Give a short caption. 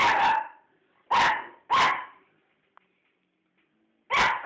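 A dog barking close by: loud, sharp barks in short volleys of two to four.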